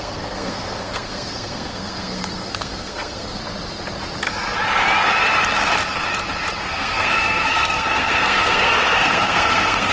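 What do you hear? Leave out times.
Electric hand mixer beating cream cheese in a stainless steel bowl.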